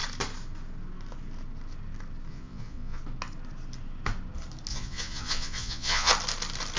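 Hockey card pack wrappers being torn open and crinkled, with cards handled and shuffled between the rustles. The loudest rustling bursts come at the start and again about six seconds in, with a few light clicks in between.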